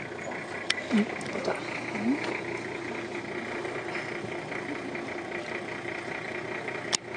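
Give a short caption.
A vehicle engine idling steadily, with scattered clicks and knocks and a few brief, low voices.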